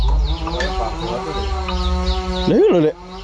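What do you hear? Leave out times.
Brahman-cross cattle mooing.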